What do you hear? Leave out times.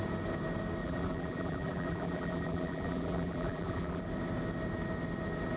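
Helicopter in cruising flight heard from inside the cabin: a steady, loud rotor and engine drone with a constant high whine over it.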